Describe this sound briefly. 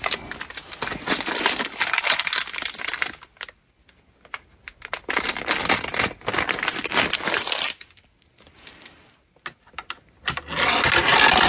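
Small toy cars rolling down a wooden four-deck zigzag ramp toy, rattling along each ramp and clacking as they drop from level to level.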